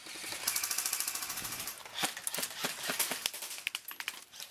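Airsoft rifle firing a rapid full-auto burst of about a second and a half, beginning about half a second in. After it come scattered single sharp pops and clacks.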